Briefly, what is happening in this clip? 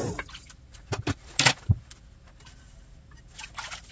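Clean-up at a pottery wheel: knocks and clatters of hands and tools against the wheel head and plastic splash pan.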